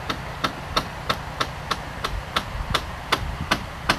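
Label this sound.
knocking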